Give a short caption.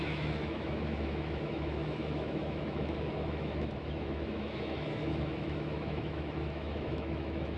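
Vehicle cruising at expressway speed, heard from inside the cabin: a steady engine drone under continuous tyre and road noise.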